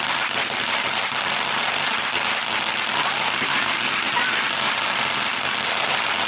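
Consumer ground fountain firework spraying crackling sparks: a dense, steady crackle of many tiny pops that keeps going without a break.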